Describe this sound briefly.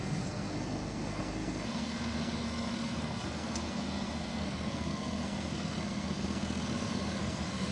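Diesel engine of a Caterpillar 950 wheel loader with a log grapple running as it works.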